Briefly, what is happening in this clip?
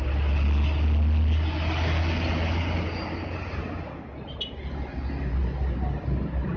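Heavy diesel trucks running loudly as they pass close by on a road, with other traffic.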